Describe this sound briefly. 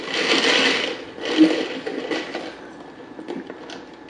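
Sipping an iced drink through a straw from a clear plastic cup, close to the microphone: short sucking and swallowing bursts, with ice and the plastic cup rattling and clicking as it is handled. A few of these bursts come with quieter gaps between them.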